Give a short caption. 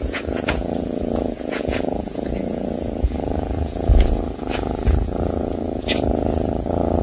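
A cat purring steadily, close up, with a few faint clicks over it.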